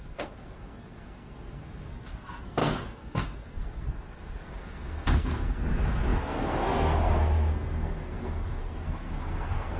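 Street noise: a motor vehicle passing close by, its rumble swelling past the middle and easing off, after a few sharp clicks.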